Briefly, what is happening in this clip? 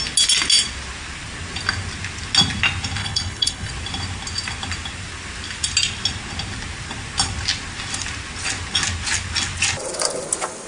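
Metal parts clinking and rattling against each other and the steel workbench as a bracket and fittings are handled on an engine cylinder head.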